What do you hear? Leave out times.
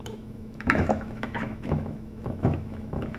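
Light clicks and knocks of plastic toy lab equipment being handled on a tabletop, from a squeeze-bulb pipette, a well tray and cups.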